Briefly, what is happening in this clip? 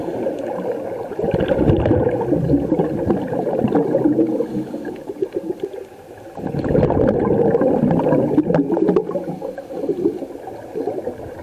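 Underwater camera sound of scuba diving.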